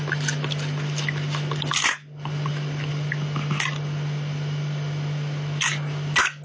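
A cat biting and batting at a catnip ball on a hand-held plastic dinosaur toy: a handful of sharp clicks and snaps, the two loudest close together near the end, over a steady low hum.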